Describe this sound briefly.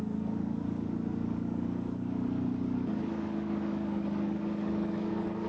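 A military cargo truck's engine running hard under load, its pitch shifting up and down a few times as the truck tries to drive its wheels out of deep mud.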